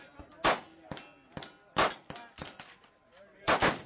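Beretta Nano 9×19mm compact semi-automatic pistol fired in a slow string: sharp shots about a second or more apart, the last two close together, each followed by a metallic ringing.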